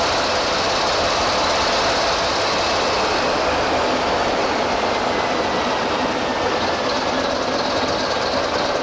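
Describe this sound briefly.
Sulzer 12LDA28 twelve-cylinder turbocharged diesel engine running steadily, heard loud and close from inside the locomotive's engine room.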